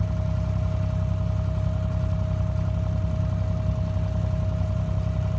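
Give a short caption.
Diesel engine of an abra water taxi running steadily with a deep hum and a steady whine.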